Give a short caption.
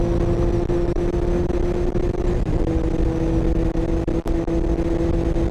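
Sport motorcycle engine running at a steady cruising speed, a constant engine note under heavy wind rush on the camera microphone.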